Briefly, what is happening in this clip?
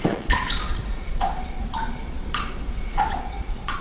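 Water dripping from a chrome bathtub mixer tap.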